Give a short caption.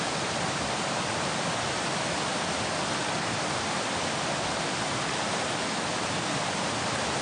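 Shallow rocky river rushing over rapids: a steady, even rush of white water.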